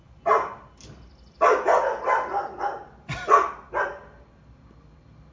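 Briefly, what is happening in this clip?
A dog barking in short barks.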